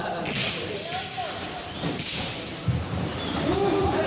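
A nylon play parachute swishing and rustling as it is shaken and lifted, in two short swishes, with a low thump a little before the end.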